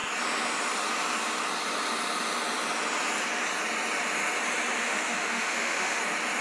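Handheld gas blowtorch burning with a steady hiss as its flame is swept over raw squid slabs to sear their surface.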